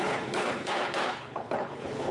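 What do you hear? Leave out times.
Hammer striking small nails into a wooden block on a particleboard shelf panel.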